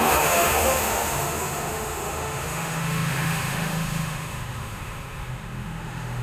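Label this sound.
motor vehicle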